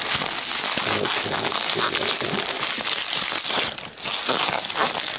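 Plastic bubble mailer crinkling and rustling continuously as hands grip and pull at it to get the glued envelope open, with a brief lull about three and a half seconds in.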